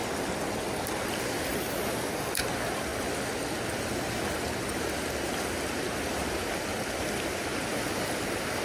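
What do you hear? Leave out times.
Creek riffle rushing steadily over rocks.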